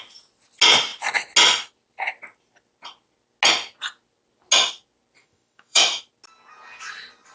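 Kitchenware clinking and clattering: about eight sharp, separate knocks of utensils or dishes, irregularly spaced over six seconds.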